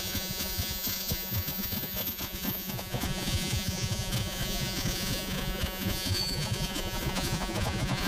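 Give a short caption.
Freight train's open gondola wagons rolling past: wheels clattering over rail joints with a steady rumble, and brief high wheel squeals now and then.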